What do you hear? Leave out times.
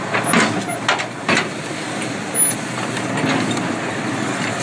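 John Deere 6900 tractor's six-cylinder diesel engine running, heard from inside the cab, with frequent sharp clicks and knocks.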